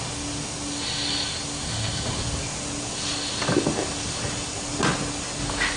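Handling noise from a webcam or its microphone being moved about: scuffs and a few knocks, with one sharp click about four and a half seconds in. A faint steady hum runs underneath.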